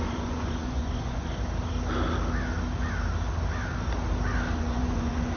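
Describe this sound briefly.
Distant Norfolk Southern freight train led by GE Dash 9-44CW diesel locomotives approaching.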